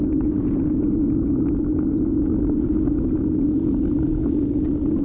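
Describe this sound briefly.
Strong wind buffeting the microphone of a camera on a moving bicycle.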